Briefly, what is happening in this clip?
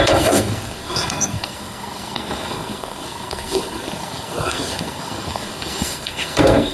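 Dogs barking.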